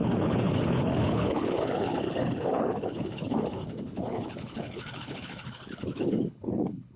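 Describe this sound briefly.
Mahindra 265 DI tractor's three-cylinder diesel engine running hard under the load of a fully laden trolley stuck in a soft sand rut.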